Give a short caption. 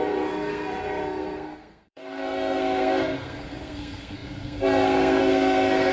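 Freight locomotive air horn sounding a series of long and short blasts, each a chord of several notes, over the steady low rumble of the train.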